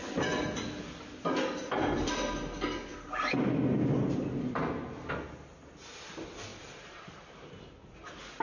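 Metal clanks and knocks from a steel deadlift frame loaded with iron weight plates being handled, the loudest clank about three seconds in.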